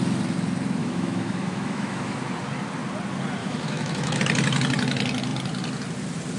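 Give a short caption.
A line of touring motorcycles riding slowly past one after another, their engines running in a steady low drone that swells as bikes come close; a car passes among them.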